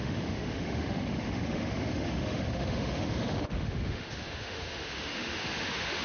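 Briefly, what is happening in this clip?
Sea surf: waves breaking and foaming over rocks and shingle, with wind buffeting the microphone.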